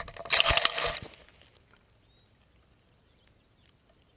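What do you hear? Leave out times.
Footsteps and rustling through dry grass and brush, with soft, evenly spaced steps for a stretch.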